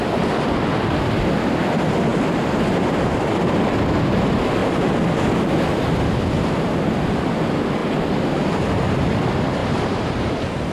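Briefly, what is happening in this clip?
Whitewater rapids rushing around an inflatable kayak: a loud, steady wash of moving water, with some wind buffeting the microphone.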